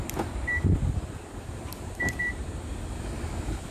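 The remote key of a 2015 Hyundai Santa Fe is pressed twice. First comes a click, a single short beep from the car and a loud clunk from the door locks. About a second later there is another click and then two short beeps.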